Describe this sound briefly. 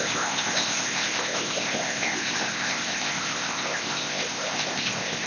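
Steady trickling and lapping of swimming-pool water, with a few faint small splashes.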